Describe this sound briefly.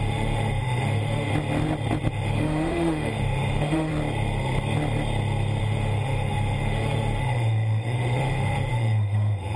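ATV engine running as it rides across sand, its pitch rising and falling several times as the throttle opens and closes.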